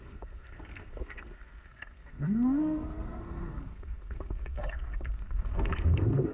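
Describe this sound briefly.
Underwater sound over a reef: scattered sharp clicks and crackles over a faint steady tone.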